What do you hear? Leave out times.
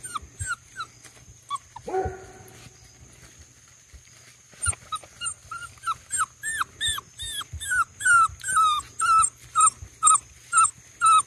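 Basset hound puppy whimpering.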